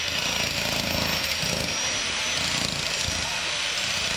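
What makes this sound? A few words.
machine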